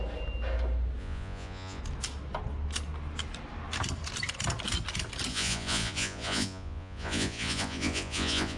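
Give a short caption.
Ratchet strap being cranked tight on a truck trailer: clusters of sharp ratchet clicks and rattles from the steel buckle.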